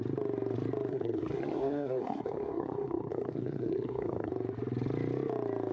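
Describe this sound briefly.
110cc single-cylinder four-stroke pit bike engine running under way through an aftermarket Yoshimura-style exhaust.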